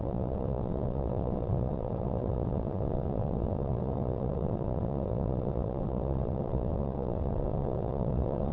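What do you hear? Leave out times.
Waterfall: falling water making a steady, unbroken deep rush, heaviest in the low range.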